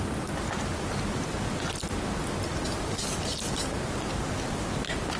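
Close-miked chewing and mouth sounds of someone eating: scattered short, sharp wet clicks and smacks over a steady faint hiss, the loudest a little past the middle.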